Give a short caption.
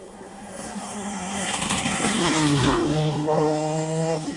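Rally car on a gravel stage approaching and growing louder.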